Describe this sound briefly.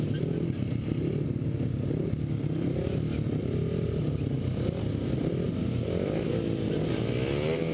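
Speedway motorcycles' single-cylinder methanol engines running close to the microphone.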